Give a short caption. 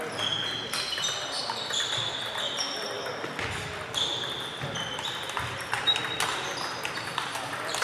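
Table tennis balls clicking off bats and tables, many rallies overlapping at once, over a murmur of voices in a large echoing sports hall.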